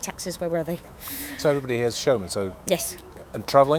Efford Walk One: About the Showmans Guild - About the Showmans Guild
Plymouth, UK, 14 September 2010, 18:25